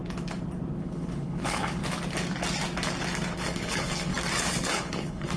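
Ice cream bar wrapper crinkling and crackling in irregular bursts as it is handled and opened, starting about two seconds in, with the sharpest crackle near five seconds.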